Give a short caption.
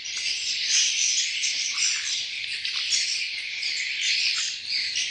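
Dense, continuous chorus of edible-nest swiftlet chirps and buzzing trills.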